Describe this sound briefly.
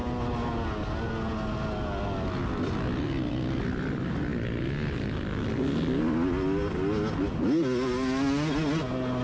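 2021 Yamaha YZ250 single-cylinder two-stroke with a Scalvini expansion-chamber pipe, heard from the rider's seat, revving up and down as the throttle is opened and closed through the track's jumps and turns. Its pitch climbs and drops repeatedly.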